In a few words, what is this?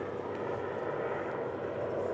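vehicle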